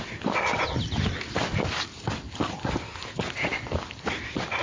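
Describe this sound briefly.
A trail runner's footsteps on a dry dirt trail, a steady run of quick footfalls.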